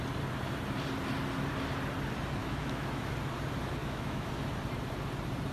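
Diesel engine of a city bus idling steadily while it stands at a stop, an even low hum.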